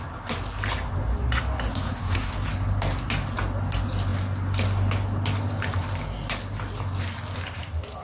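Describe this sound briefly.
Wooden chopsticks mixing grated zucchini and carrot batter in a glass baking dish.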